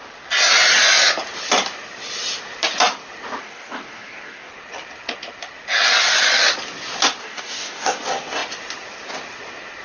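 Rotary cutter run along a quilting ruler, slicing through fabric on a cutting mat: two cuts, each a steady scratchy hiss about a second long, some five seconds apart. Light knocks and taps come in between as the ruler and fabric are handled.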